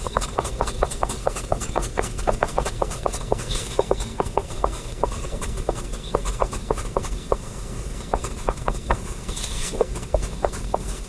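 Chalk lettering on a chalkboard: a quick run of short taps and clicks as each stroke of the letters is made, several a second, with brief pauses between words.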